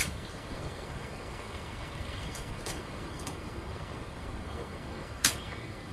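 Go stones clacking down onto a wooden board: a sharp click just after the start as a white stone is played, and a louder one near the end as a black stone is played, with a few fainter clicks between, over a steady hiss.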